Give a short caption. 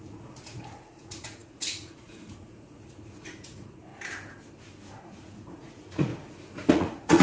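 Plastic rolling pin rolling out a sheet of stiff dough on a floured stone countertop, with a few light knocks of the pin and hands against the counter.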